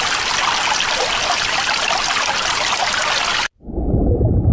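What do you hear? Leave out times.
Aquarium water.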